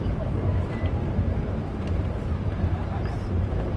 neoscenes: back to Courthouse Square